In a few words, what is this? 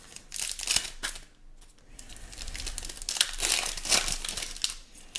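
card pack wrapper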